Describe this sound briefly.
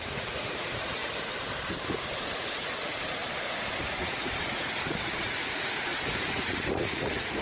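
Waterfall pouring off a sea cliff into the sea: a steady rushing of falling water.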